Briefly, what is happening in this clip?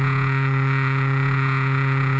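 Small electric motor and propeller of a radio-controlled model plane running at steady throttle in flight, heard close up from the plane itself.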